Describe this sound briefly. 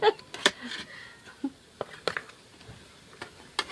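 A metal ladle clinking and scraping against an aluminium cooking pot while leaf-wrapped parcels are lifted out.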